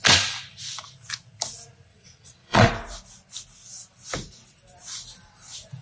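Wooden rolling pin knocking twice on a wooden pastry board, about two and a half seconds apart, among faint rubbing and small clicks as pastry dough is rolled out.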